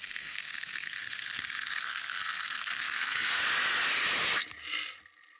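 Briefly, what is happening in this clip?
Pop-up lawn sprinkler spraying water.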